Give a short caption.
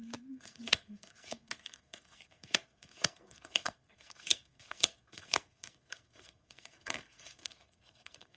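Round cardboard tea leaf cards being shuffled in the hand and dealt onto a card-covered tabletop: a steady run of sharp clicks and snaps as the cards are flicked and set down.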